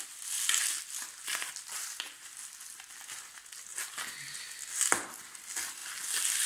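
Bubble wrap and plastic wrapping crinkling and rustling as it is peeled off by hand, with a sharp click about four and a half seconds in.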